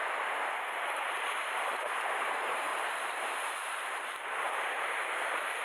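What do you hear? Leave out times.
Sea surf washing and breaking against a rocky shore, a steady rushing of water.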